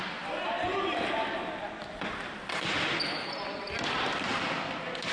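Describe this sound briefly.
Ball hockey play in an echoing gymnasium: repeated sharp clacks of sticks hitting the plastic ball and the hardwood floor, with players' voices calling out between them.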